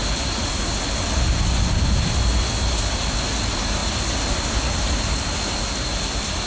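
Heavy thunderstorm rain, heard from inside the house as a steady hiss. A low rumble of thunder swells about a second in and dies back within about a second.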